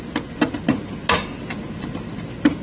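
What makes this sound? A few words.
ribbon cable connector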